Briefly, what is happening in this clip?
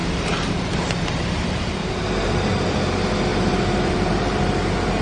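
A steady machine hum with a few faint steady tones, running throughout.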